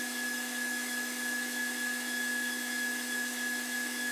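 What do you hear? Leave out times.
Table saw running with a steady whine while walnut boards are ripped into strips.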